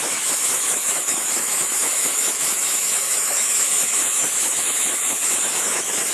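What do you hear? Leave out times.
Band saw running and ripping lengthwise through an old weathered wooden beam, a steady sawing noise.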